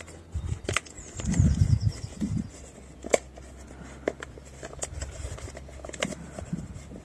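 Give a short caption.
Newspaper crinkling and crackling in many short, irregular crackles as it is folded down about a centimetre around the rim of a handmade paper pot.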